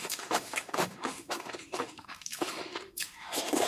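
Close-up eating sounds: dal and rice eaten by hand being chewed, with a fast run of short wet clicks and smacks, the loudest a little before the end.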